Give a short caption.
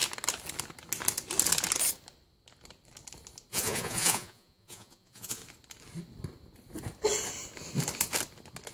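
A baby crinkling a foil-lined plastic snack bag in her hands.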